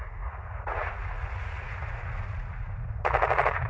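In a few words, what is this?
gunfire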